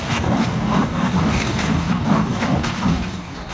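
Heavy truck engine running hard with an uneven, wavering note, mixed with metallic clattering and knocks. It eases off in the last second.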